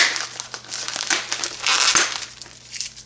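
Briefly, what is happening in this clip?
A sealed mailer envelope being torn open and crumpled by hand.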